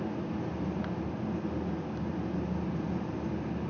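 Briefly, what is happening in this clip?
Steady low drone of a shop heater running in the background, with a couple of faint clicks from wires being handled in a small relay junction box.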